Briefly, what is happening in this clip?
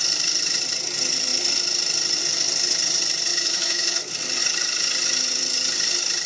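A mahogany bowl spinning on a wood lathe with a tool held against the wood, making a steady hiss, broken a few times by brief gaps where the tool lifts off.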